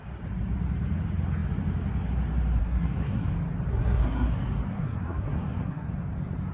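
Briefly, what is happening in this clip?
Steady low rumble of city road traffic.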